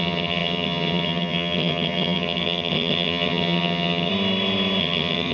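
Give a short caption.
HobbyKing H550 hexacopter's six motors and propellers whirring steadily, heard from the camera mounted on the craft. Several steady tones rise and fall slightly as the throttle changes.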